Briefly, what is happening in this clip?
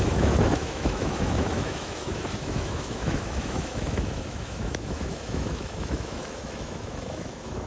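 Helicopter flying low overhead and coming in to land: a steady rotor and turbine din.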